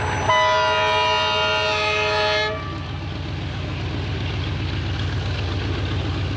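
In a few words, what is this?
train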